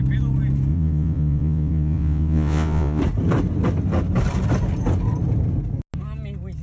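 Car cabin filled with a loud, heavy low drone and shaking from the car vibrating hard as it drives, which the on-screen caption puts down to a wheel coming off. The sound cuts out briefly near the end and a man's voice follows.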